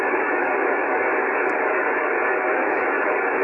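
Steady hiss of receiver noise from an Icom transceiver's speaker tuned to 144.268 MHz upper sideband, with no station audible on the frequency. The hiss is narrow and band-limited, as heard through the radio's SSB filter.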